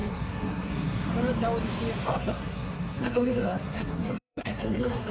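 A man speaking over steady city street traffic noise, with passing cars and a bus. All sound cuts out briefly about three-quarters of the way through.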